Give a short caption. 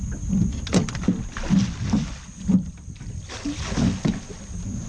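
Water slapping against the hull of a flat-bottom boat in irregular low pulses, with the knocks and sharp clicks of gear being handled on the deck.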